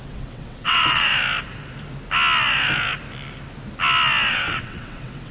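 Common ravens calling: four harsh, drawn-out croaks in a row, each just under a second long and about a second and a half apart, each falling slightly in pitch.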